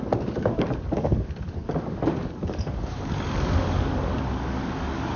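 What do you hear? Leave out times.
Bicycle wheels rolling over the boards of a wooden plank bridge, giving a dense, irregular clatter of knocks and rattles.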